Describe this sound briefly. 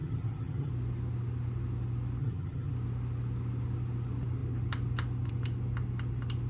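A steady low mechanical hum.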